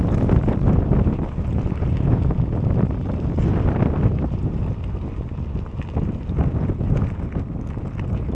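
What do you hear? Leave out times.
Wind buffeting the microphone of a camera riding along on a mountain bike.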